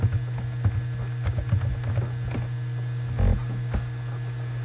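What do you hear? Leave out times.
Steady low electrical hum.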